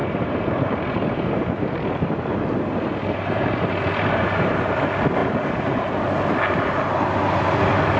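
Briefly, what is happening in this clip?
MD 500-series turbine helicopter hovering, its engine and rotor running steadily, with some wind noise on the microphone.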